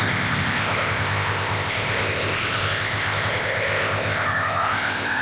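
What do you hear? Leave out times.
Paramotor (powered paraglider) engine and propeller running at low power with some clicking and rustle.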